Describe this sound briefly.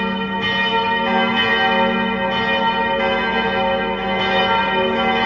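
Five-bell peal of Rüetschi-cast church bells (B°, d', f', g', b') with Pro-Bell clappers, starting up.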